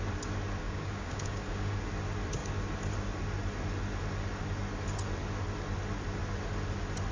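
Computer keyboard and mouse clicks: scattered short, sharp clicks, several in quick pairs, over a steady low electrical hum.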